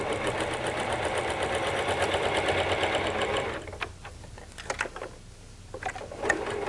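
Domestic electric sewing machine stitching steadily through fabric, then stopping a little past halfway. A few light clicks follow as the machine is paused to lift the presser foot and pivot the work, and the stitching starts again near the end.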